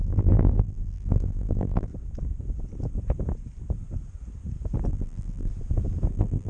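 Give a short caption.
Wind buffeting the microphone.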